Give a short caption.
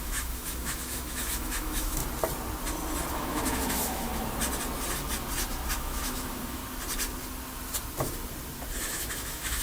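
Pen writing on a sheet of paper: faint, irregular scratching strokes.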